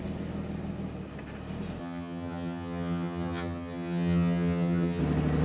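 Jeep rock crawler's engine running at low revs, then revving up and climbing in pitch from about three and a half seconds in as it pulls up a steep sandstone slope. A brief sharp click comes just before the revs rise.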